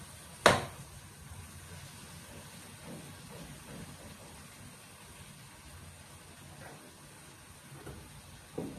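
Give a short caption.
Metal spatula scraping and knocking against an aluminium wok as chopped meat is stirred and fried, in irregular sharp strokes.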